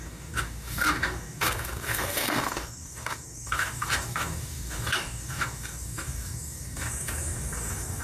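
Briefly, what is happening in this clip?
Scattered metallic clinks, taps and rattles as a steel exhaust heat-shield bracket and flanged bolts are positioned and threaded in by hand against the exhaust pipe, over a low steady hum.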